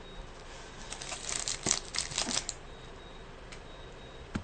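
Plastic sweet-wrapper packaging crinkling as it is handled, in a quick cluster of rustles lasting about a second and a half, with a single sharp knock near the end.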